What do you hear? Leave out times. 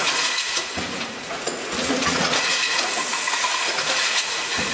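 Automatic jar filling and capping machine running: a steady mechanical hum with frequent sharp clicks and knocks as the star wheel indexes the jars and the capping heads work.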